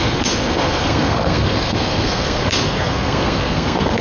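Hammock suspension gear being handled at a tree: a few sharp, light clicks and soft rustles over quiet woodland ambience. The sharpest click comes just under three seconds in.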